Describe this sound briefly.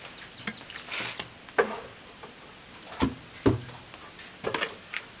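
Scattered knocks, taps and short scrapes of hand tools on ceramic tiles and mortar during tile laying.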